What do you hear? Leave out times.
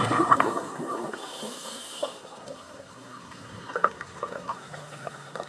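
Scuba regulator breathing underwater.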